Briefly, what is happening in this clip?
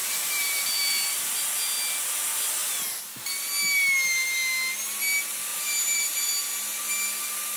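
Electric plunge router running with a high whine while cutting into a wooden panel.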